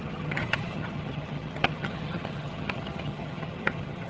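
A handful of short, sharp plastic clicks and taps, scattered and irregular, as a fog light housing is handled and seated against a plastic bumper cover, over a steady low hum.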